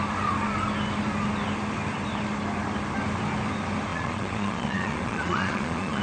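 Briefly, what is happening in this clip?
Outdoor crowd ambience: a steady low hum under faint, scattered voices of distant visitors.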